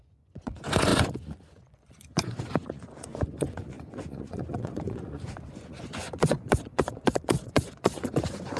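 Footsteps crunching and scuffing on gravel and dirt, with many irregular sharp knocks and scrapes, and a longer rushing scuff about half a second in and again near the end.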